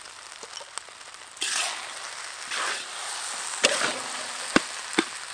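Fried rice being stir-fried in a wok with a metal spatula. From about one and a half seconds in come sizzling swishes as the rice is turned, with a few sharp clinks of the spatula against the wok.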